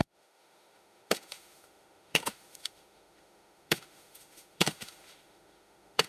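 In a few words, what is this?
axe chopping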